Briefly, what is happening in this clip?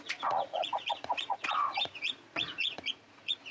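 Chickens.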